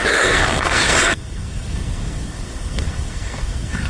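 A man's breathy laughing and heavy breathing close to the microphone, cut off abruptly a little over a second in; after that only a low steady rumble of wind on the microphone.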